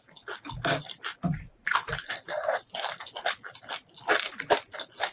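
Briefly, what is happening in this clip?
Close-miked eating sounds: crunchy bites and chewing of crisp fried fish, a dense run of irregular crackles and clicks.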